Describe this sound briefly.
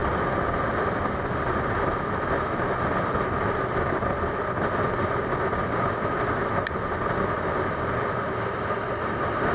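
Steady engine noise, unchanging in level and pitch, with a constant hum; a single faint click late on.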